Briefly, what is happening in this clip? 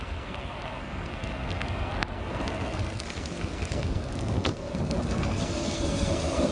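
Snowy city street with a low traffic rumble.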